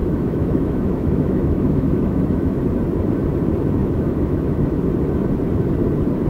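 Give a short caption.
Steady, even white noise, weighted toward the low end, with a faint thin steady tone above it and no knocks or clatter.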